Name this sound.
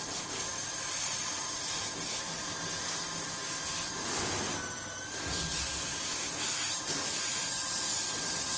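dog-wash machine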